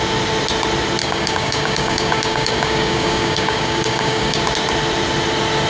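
Rapid run of sharp clicks from a thumb repeatedly pressing the buttons of a handheld Velleman oscilloscope to step its timebase down, with a pause and a few more presses after it. A faint steady hum runs underneath.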